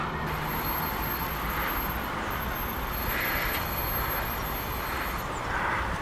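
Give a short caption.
Mercedes-Benz coach pulling away and driving off, its diesel engine a low steady rumble mixed with street traffic noise.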